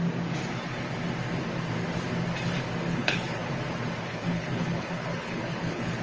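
Wooden spatula stirring and turning stir-fried cabbage in a wok, with a few sharp clicks of the spatula against the pan, over a steady hum from the range hood fan.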